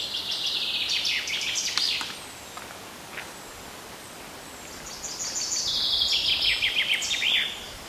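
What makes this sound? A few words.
bird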